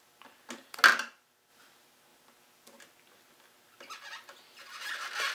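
Small clicks and a sharp clack about a second in as a screw is handled and set against the case's mounting holes, then, from about four seconds in, a rasping that grows louder as a Phillips screwdriver drives the screw into the threads of the aluminum radiator.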